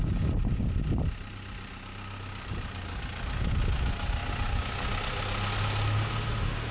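Land Rover Defender's diesel engine running as it drives slowly across the yard toward and past, growing louder as it draws near about six seconds in. A few low thumps come in the first second or so.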